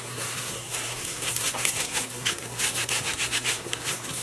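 A paper napkin rubbing and rustling over a lemon pepper chicken wing, wiping off seasoning he finds too salty. Small irregular clicks of handling and chewing run through it, over a low steady hum.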